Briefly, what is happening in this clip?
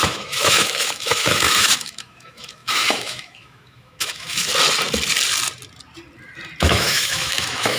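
Plastic wrapping crinkling and rustling in irregular bursts as hard plastic food-storage containers are unwrapped and handled, with occasional knocks of the containers being set down.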